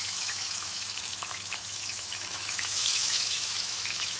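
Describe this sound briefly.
Pomfret frying in hot oil.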